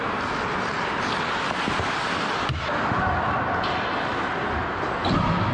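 Ice hockey game on a rink: a steady wash of skates on ice, broken by a sharp knock about two and a half seconds in and a louder cluster of knocks near the end as play comes back toward the net, sticks and puck clattering.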